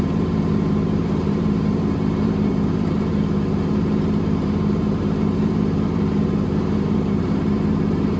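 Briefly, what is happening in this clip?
Old engine powering a circle sawmill, running steadily with no cutting heard.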